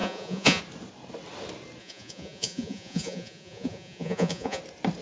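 Hand screwdriver and a small metal mounting plate clicking and tapping against an IKEA MICKE desk panel while a screw is set by hand: scattered sharp clicks, the loudest about half a second in.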